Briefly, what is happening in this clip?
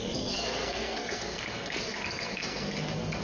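Indoor basketball game on a hardwood court.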